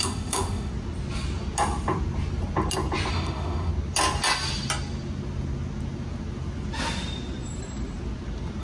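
A wrench and screwdriver clicking and clanking against the metal relief-valve cap and body of a 12 V hydraulic pump while the pump is being readied for a pressure adjustment. The sounds are a scattered series of short, sharp metallic knocks, the loudest two close together about four seconds in, over a steady low hum.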